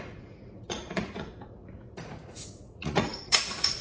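Short clicks and knocks of a glass beer bottle and a metal bottle opener being handled. There is a sharp knock at the start and a louder click about three and a half seconds in as the crown cap is pried off.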